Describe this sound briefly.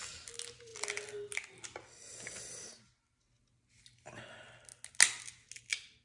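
Sauce-coated seafood shells being cracked and peeled apart with gloved hands: a run of sharp crackling snaps and wet tearing.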